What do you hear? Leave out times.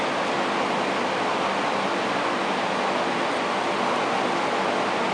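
A steady, even hiss of background noise.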